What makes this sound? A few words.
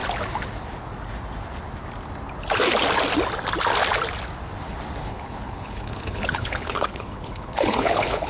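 fish splashing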